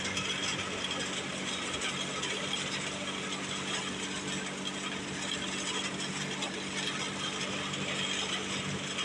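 NVT thresher threshing soybeans, driven by a John Deere 5050D tractor: a dense, steady mechanical rattle of the machine and the grain coming through it, over a steady low hum.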